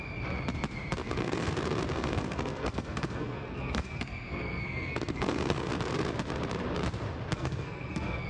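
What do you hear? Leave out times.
Pirotecnia Martí castillo, an aerial fireworks display, in full flow: a dense, unbroken barrage of shell bursts and crackle over a heavy rumble.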